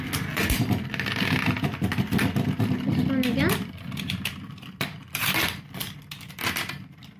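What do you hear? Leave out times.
Beyblade spinning tops clattering against one another and the plastic tray as they battle, an irregular run of sharp clicks and knocks.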